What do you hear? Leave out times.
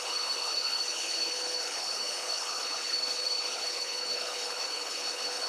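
Dirt Devil upright vacuum cleaner running with a steady high whine, its brushroll broken.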